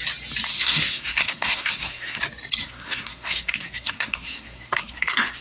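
A hand swishing and rubbing a piece in a plastic tub of copper sulfate solution: small splashes and drips, with scattered light clicks against the tub.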